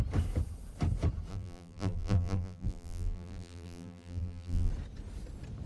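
Hand-handling noises in a car's dashboard as a radio head unit is worked loose: a sharp click, a run of short knocks and clicks of plastic and metal, then a few dull thumps about three and a half to four and a half seconds in.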